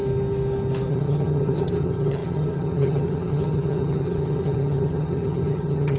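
Jet airliner engines running steadily, heard inside the cabin: an even hum with a low drone and a higher steady tone under it, as the plane rolls along the runway. A couple of faint clicks about a second in and near the end.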